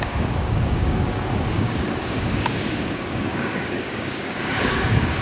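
Airbus A320neo's Pratt & Whitney PW1100G geared turbofan engines running at low thrust as the airliner taxis slowly along the runway: a steady low rumble and hiss.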